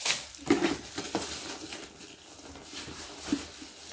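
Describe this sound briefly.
Cardboard packaging rustling and scraping as a printed box of kitchen utensils is worked out of a brown cardboard box, with several sharper knocks and scrapes among the rustling.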